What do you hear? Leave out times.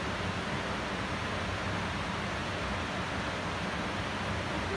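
Nomizo Falls, a small waterfall spilling over rock ledges into a pool, giving a steady rushing sound.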